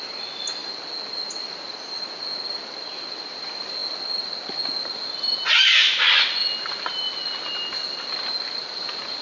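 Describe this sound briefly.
A steady, high-pitched insect trill.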